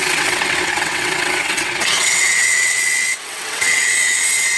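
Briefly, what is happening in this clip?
Electric angle grinder with an abrasive cut-off disc cutting through square metal tubing in long steady passes.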